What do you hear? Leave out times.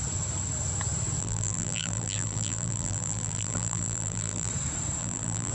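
Outdoor ambience: a steady, thin, high-pitched insect whine over a low rumble.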